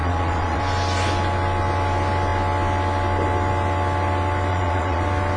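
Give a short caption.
Steady electrical mains hum with several faint constant tones above it, unchanging throughout.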